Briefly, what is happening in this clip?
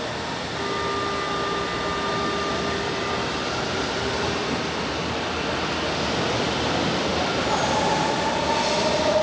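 São Paulo Metro Line 1 train running through a concrete underground station with steady, loud wheel and rail rumble.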